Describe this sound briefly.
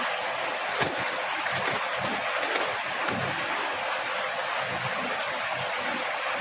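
Steady rush of flowing river water.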